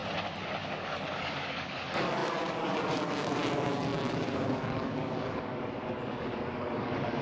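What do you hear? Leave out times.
An F-22 Raptor and two P-51 Mustangs flying past in formation: the steady drone of the Mustangs' Merlin V-12 engines and propellers blended with jet engine noise.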